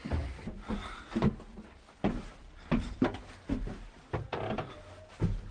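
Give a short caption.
Footsteps on wooden stairs and floorboards.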